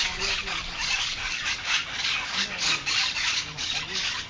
Calle Lavadero, Humanes de Madrid, Madrid, España - Grupo de Cotorras Argentinas [Myiopsitta monachus]
Grupo de cotorrillas cotorreando un rato! Pasé cerca y escuché a un grupo de aves muy escandalosas ellas... resultaron ser Cotorras Argentinas [Myiopsitta monachus]. Las grabé en su rato de charla.